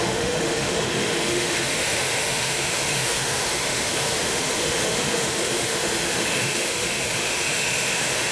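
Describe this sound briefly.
Jet airliner turbofan engines running with a steady, loud noise.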